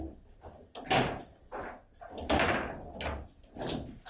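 Table football play: a series of hard knocks as the plastic figures strike the ball and the rods bang against the table, the two loudest about a second and two and a half seconds in.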